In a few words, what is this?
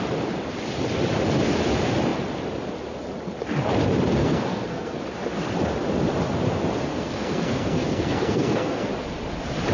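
ocean waves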